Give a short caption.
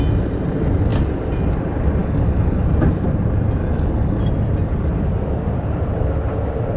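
Heavy tow truck's diesel engine running steadily, with occasional sharp metal clinks from chains and rigging hardware.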